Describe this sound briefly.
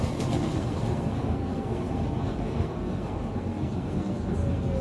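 Inside a Scania GN16 articulated city bus on the move: steady engine and road rumble.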